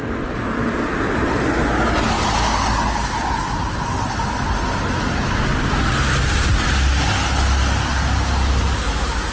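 Cars passing on wet asphalt, their tyres hissing on the wet road. One passes about one and a half to two and a half seconds in and another around six and a half seconds in.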